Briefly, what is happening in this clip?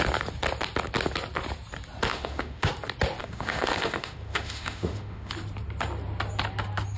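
Blind-bag wrapping being handled and crinkled.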